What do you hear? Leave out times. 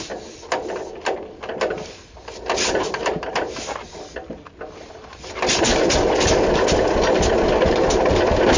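1941 John Deere B two-cylinder engine on a cold start, turned over by hand at the flywheel again and again, each pull a short irregular burst of sound.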